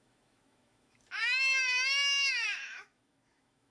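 A baby's single drawn-out cry, about a second and a half long, its pitch rising and then falling.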